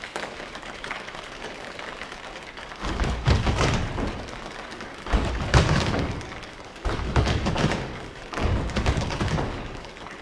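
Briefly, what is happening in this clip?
A choir making a rainstorm with body percussion.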